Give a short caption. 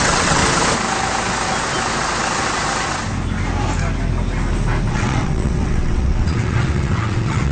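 Road-vehicle and traffic noise with indistinct voices, the background changing abruptly several times.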